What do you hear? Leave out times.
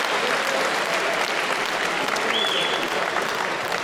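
Arena crowd noise: a steady wash of applause and cheering from spectators around a fight ring, with scattered claps.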